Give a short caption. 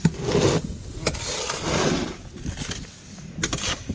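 A metal shovel scraping and knocking against a plastic tub as sand-and-cement mix is shovelled in and slides off the blade: several sharp knocks and two longer scrapes.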